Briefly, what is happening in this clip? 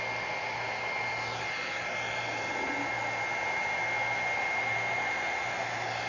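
Hair dryer running steadily, blowing thinned acrylic paint across a canvas: rushing air with a thin, steady high whine, and small dips in level now and then as it is swept over the paint.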